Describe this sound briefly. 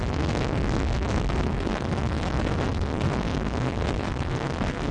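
Wind buffeting an outdoor microphone: a loud, steady rumble and hiss.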